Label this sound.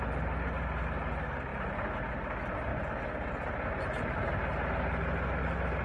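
tractor engine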